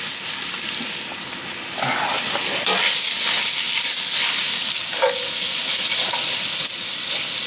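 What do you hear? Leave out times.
Cornstarch-coated chicken pieces sizzling in hot bacon grease in a cast-iron Dutch oven.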